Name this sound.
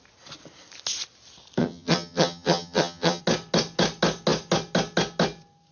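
hammering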